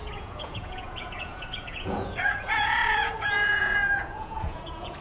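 A rooster crowing: one long, drawn-out crow about halfway through, with small birds chirping faintly before it.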